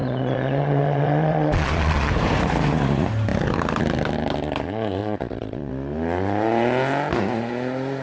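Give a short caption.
Ford Fiesta Rally3 cars taking a tight corner one after another, their turbocharged three-cylinder engines revving hard. Each car's revs climb in steps through quick gear changes as it accelerates away.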